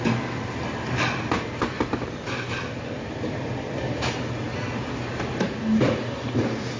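A steady low mechanical hum with scattered sharp clicks and knocks, and a cluster of clicks near the end.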